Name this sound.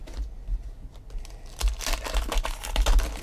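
foil wrapper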